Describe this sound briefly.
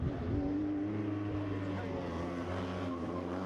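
Fiat 126p rally car's two-cylinder air-cooled engine revving hard as it drives up the stage.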